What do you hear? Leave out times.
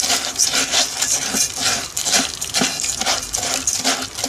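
Plastic spoon stirring dry rice and browned spaghetti pieces in hot oil in a metal pot, with repeated quick scraping strokes of grains against the pot and a light sizzle.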